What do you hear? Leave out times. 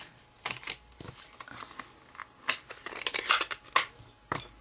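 Crafting hands handling a clear rubber stamp, its acrylic block and a plastic ink pad case: crinkling plastic and a series of sharp clicks and taps.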